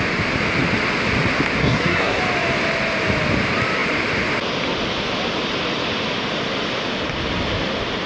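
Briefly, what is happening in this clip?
Steady rushing roar of ocean surf with wind on the microphone.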